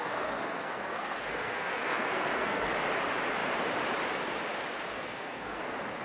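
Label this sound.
surf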